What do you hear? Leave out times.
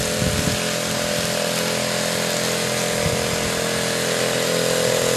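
Small boat engine running steadily, driving an improvised water pump.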